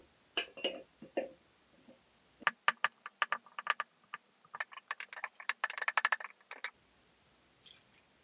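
Glass clinking at a glass teapot and its glass tea infuser: a few soft knocks, then a fast run of sharp clinks and taps.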